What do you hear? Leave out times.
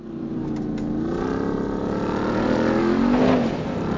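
2021 Ram 1500 TRX's supercharged 6.2-litre V8 revving hard as the tyres spin in loose dirt.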